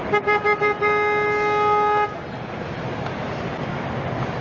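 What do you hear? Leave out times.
A horn sounds four quick short blasts.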